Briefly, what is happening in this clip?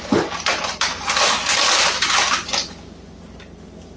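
Plastic food packaging handled on a kitchen counter.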